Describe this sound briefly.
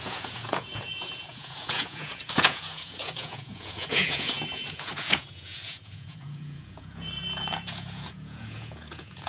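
Scissors cutting through a large sheet of stiff paper, with the paper crackling and rustling as it is handled: a string of short snips and rustles.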